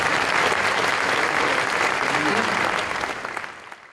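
Audience applauding, with a few voices among the clapping, fading out near the end.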